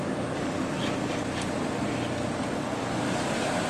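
Steady rushing drone of fans and machinery in a cinema projection booth, with a faint low hum and a couple of light clicks.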